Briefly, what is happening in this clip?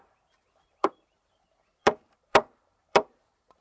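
Sharp knocks of solid wood being struck as boards are fitted into the notched joints of a wooden bed frame.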